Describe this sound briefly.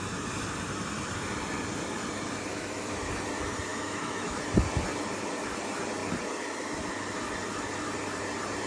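Electric blow dryer running steadily, a constant whooshing rush of air over a motor hum, drying a freshly bathed dog's wet coat.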